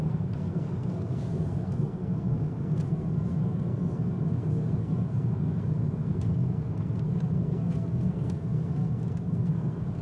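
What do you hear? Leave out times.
Steady low rumble of a car's engine and tyres on the road, heard inside the cabin while driving.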